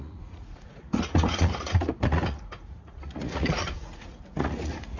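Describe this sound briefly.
Handling noise of salvaged tableware and packaging: metal cutlery clinking against a tray, and cardboard boxes and plastic wrap rustling and scraping, with frequent irregular knocks and clatters.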